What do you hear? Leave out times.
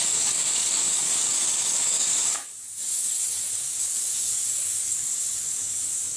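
Pressure cooker whistle.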